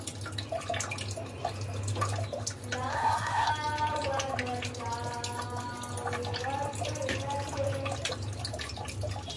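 A fork clicking now and then against a plate, under a high, wavering voice making long drawn-out sounds in several phrases.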